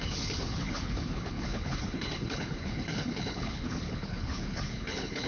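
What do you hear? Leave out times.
MBTA Commuter Rail diesel push-pull train passing close at speed: the locomotive's low rumble.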